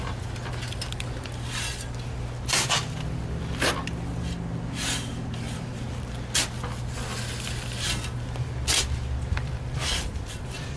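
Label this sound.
shovel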